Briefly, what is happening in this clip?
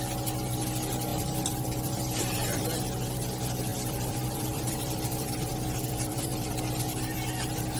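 A steady low hum made of several constant tones.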